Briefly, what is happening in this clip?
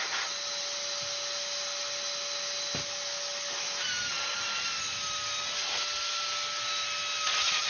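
Cheap ash vacuum cleaner's motor running with a steady high whine and a funny noise.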